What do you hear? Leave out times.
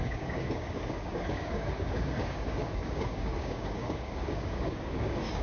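Electric multiple-unit train running on the tracks, its wheels rumbling and clicking steadily over the rails.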